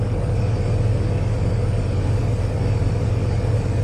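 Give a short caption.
Crane truck's diesel engine running steadily to drive the crane hydraulics, with a steady whine over its drone.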